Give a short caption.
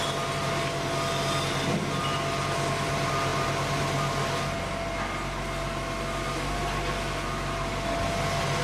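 Recycling collection truck's engine running steadily, heard from inside the cab.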